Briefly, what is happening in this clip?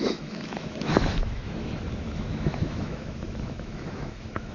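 Wind on the microphone and small sea waves washing among the rocks.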